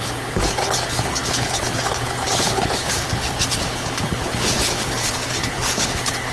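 Thick coloured drawing paper rustling and crinkling in the hands as an origami pig is folded and creased, with many small crackles and taps. A sharper knock comes a little under half a second in.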